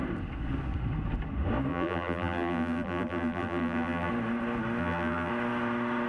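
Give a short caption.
Mini jet boat's engine running hard under way, with rushing water and wind.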